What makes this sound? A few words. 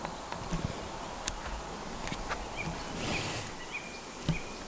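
outdoor ambience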